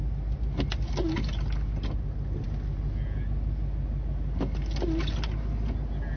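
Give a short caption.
Car cabin sound while driving: a steady low engine and road rumble.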